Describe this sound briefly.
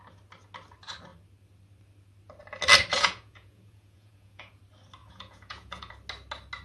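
Stainless steel bolts and a metal tool clicking and clinking against a plastic water-softener valve head as the bolts are dropped into their holes and turned to find their thread.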